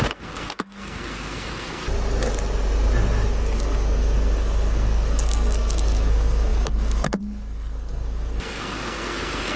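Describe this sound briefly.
Car engine idling as a tyre rolls slowly over squishy toys and a hollow plastic skull, crushing them. Several short takes, with sudden jumps in level between them.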